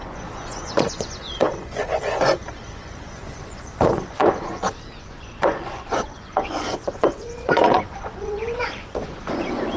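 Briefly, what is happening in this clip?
Chopping on wood.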